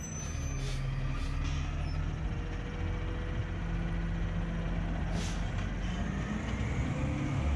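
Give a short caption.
Diesel engine of an automated side-loader garbage truck running as it moves off, its pitch rising as it accelerates, with short air-brake hisses several times.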